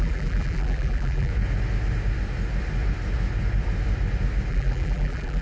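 Steady low rumble with an even hiss over it, with no distinct knocks or calls.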